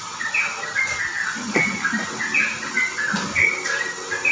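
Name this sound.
bird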